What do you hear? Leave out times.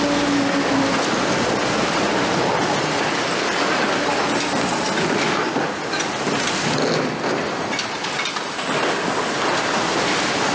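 Liebherr R 950 Demolition high-reach excavator tearing down a building: a continuous clatter and crunch of concrete rubble breaking and falling, over the steady drone of the machine's engine and hydraulics.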